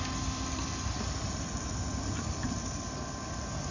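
Electric Power Grill's built-in fan running with a steady whir, a low hum and a faint high whine, drawing the steam off the cooking food under the lid.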